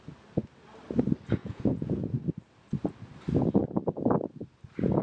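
Wind buffeting the microphone in uneven gusts, stronger from about a second in.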